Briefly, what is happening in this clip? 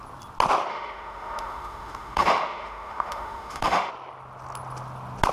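Pistol shots.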